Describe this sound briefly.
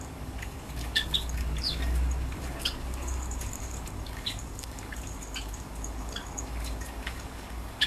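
Small metal bells on a bird's swing giving short, scattered tinkles as a Java sparrow shakes and preens its feathers on the swing, over a steady low hum.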